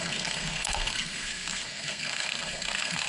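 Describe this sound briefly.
Baitcasting reel after a cast.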